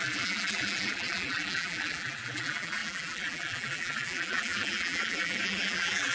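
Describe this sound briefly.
Battery-powered toy train's small motor and plastic gears whirring, with wheels rattling over snap-together plastic track.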